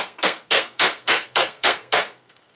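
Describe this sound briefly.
Rapid knocking.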